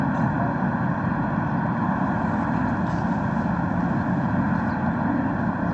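Steady, even outdoor background noise with no distinct sounds standing out.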